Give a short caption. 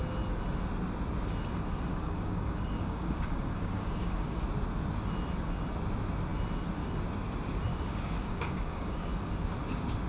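Electric suburban train standing at a station platform: the steady low hum and rumble of the carriage's equipment heard from inside.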